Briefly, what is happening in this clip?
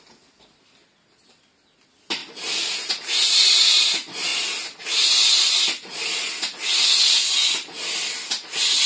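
Manual air pump inflating an inflatable tiger pool toy.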